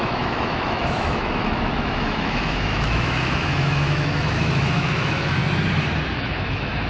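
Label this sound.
bus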